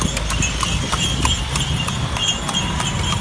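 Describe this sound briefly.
A horse's hooves clip-clopping in a steady rhythm on a paved road as it pulls a horse cart, over a steady low rumble.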